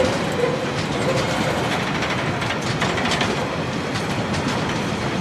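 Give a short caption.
Empty log wagons of a freight train rolling past close by: a steady rumble of steel wheels on the rails, with irregular clicks and clanks from the wheels and wagons and a couple of brief squeals.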